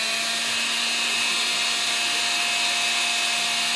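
Electrolux Ergorapido cordless stick vacuum running on carpet: its motor has just come up to speed and holds a steady high whine over an even rush of air.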